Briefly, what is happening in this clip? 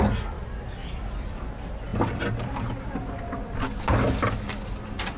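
Short scraping knocks on brick and rubble.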